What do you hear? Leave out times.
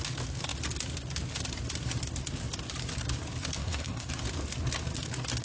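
Wood fire burning in a fireplace, crackling with many small irregular pops and snaps over a low steady rumble.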